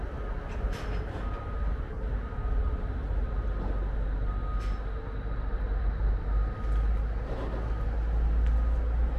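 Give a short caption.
Ferry engines rumbling as an NYC Ferry boat manoeuvres in beside the landing.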